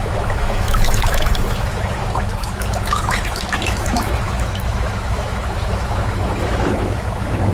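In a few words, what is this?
water splashing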